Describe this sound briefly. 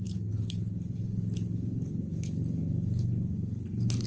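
Chewing and biting, with sharp clicks of grilled prawn shells being cracked and peeled by hand.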